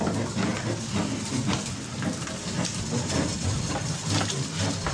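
Steady low rumble aboard a fishing boat, with a few light knocks and clicks from fish being handled on deck.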